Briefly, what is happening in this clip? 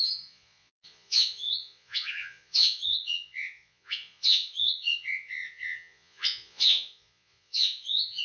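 Oriental magpie-robin (kacer) singing loudly: a rapid run of short, sharp whistled notes and falling whistles separated by brief pauses.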